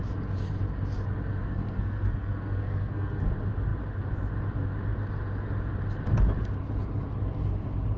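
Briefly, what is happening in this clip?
Steady road and engine noise heard inside the cabin of a car travelling at motorway speed, with a constant low hum.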